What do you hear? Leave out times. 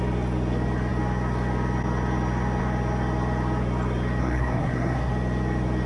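Kubota BX23S tractor's three-cylinder diesel engine running steadily while its hydraulics work the backhoe bucket, with a faint whine that comes and goes.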